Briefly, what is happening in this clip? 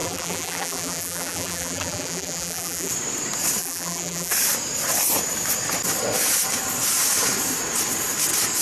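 A ground mat rustling in bursts as it is smoothed and handled by hand, over a steady high drone of insects.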